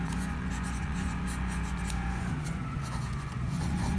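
A pen scratching on lined notebook paper as a short note is handwritten, with small ticks of the pen tip, over a low steady hum.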